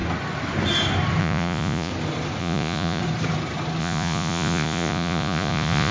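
A motor vehicle engine running steadily nearby, a low hum that settles in about half a second in, over a general mechanical din.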